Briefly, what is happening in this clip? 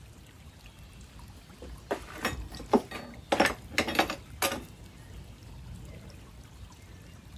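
Light taps and clicks of a casting pattern being rapped loose and lifted out of a Petrobond oil-bonded sand mould.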